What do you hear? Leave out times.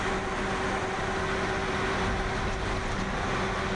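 Truck's diesel engine running steadily while driving, heard from inside the cab, with road and wind noise underneath.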